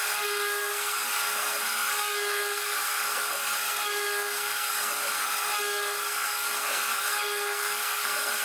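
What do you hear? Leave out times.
WorkBee CNC router spindle milling a 6061 aluminium plate with an end mill: a steady high whine.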